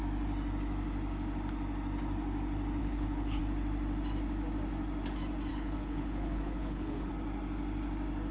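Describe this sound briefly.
An engine idling steadily, a low, even hum with a droning tone above it.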